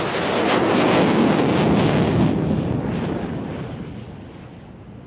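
Saab JAS 39 Gripen fighter's single jet engine in afterburner on a close pass: the jet noise swells to a peak about a second in, then fades and grows duller as the aircraft climbs away.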